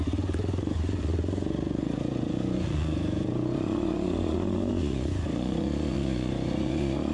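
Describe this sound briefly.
Honda CRF250F dirt bike's single-cylinder four-stroke engine running under load. It revs up and eases off again and again as the rider works the throttle.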